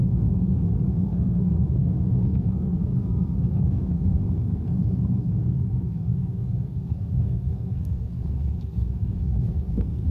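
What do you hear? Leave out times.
Steady low rumble of a car being driven on city roads: tyre, road and engine noise.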